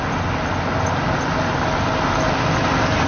Cars driving across the wet bricked road surface of the Circle at the center of downtown Indianapolis.